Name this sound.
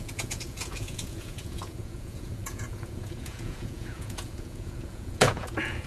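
knocks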